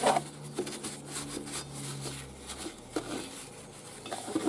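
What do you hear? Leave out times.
Hand handling sounds around the stopped metal spinner head of a homemade cotton candy machine inside a plastic basket: rubbing and rustling with scattered small clicks and knocks of plastic and metal.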